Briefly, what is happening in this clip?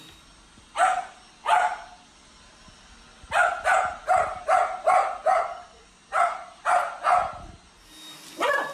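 A dog barking repeatedly at a running Roomba robot vacuum, in quick runs of sharp barks broken by a few drawn-out whining calls that fall in pitch. A steady motor hum from the robot vacuum comes and goes under the barking.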